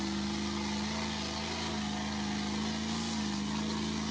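Off-road truck's engine running at a steady pitch under load while it wades through deep water, with the rush of churned water around it.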